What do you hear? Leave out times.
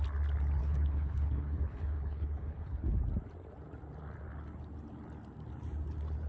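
Wind buffeting a phone's microphone outdoors.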